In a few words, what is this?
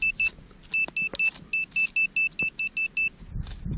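metal detector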